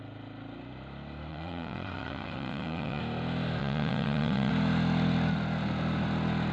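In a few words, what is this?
ATV engine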